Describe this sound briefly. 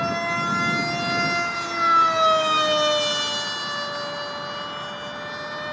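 Small radio-controlled F-15K model jet flying overhead, its motor giving a steady high whine with many overtones.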